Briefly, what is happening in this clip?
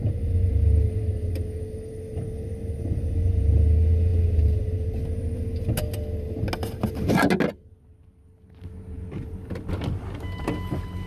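Cab interior of a 1996 Chevy under way.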